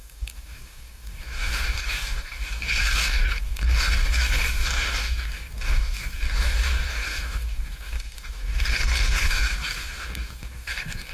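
Skis swishing and sliding through fresh powder snow in long surges, with wind rumbling on the camera's microphone. It starts about one and a half seconds in, swells twice, and stops sharply near the end.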